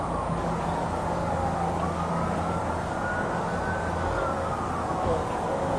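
Siren wailing, its pitch falling and rising slowly, each sweep taking about two seconds.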